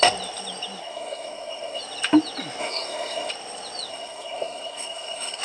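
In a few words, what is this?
knocks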